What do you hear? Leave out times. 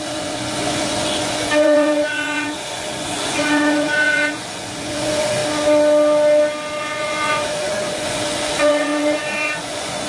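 CNC wood router carving a wooden panel.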